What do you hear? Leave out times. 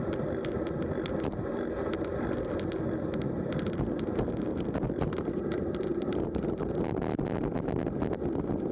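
Road bike rolling at about 40 km/h: a steady hum of tyres on asphalt mixed with rushing wind.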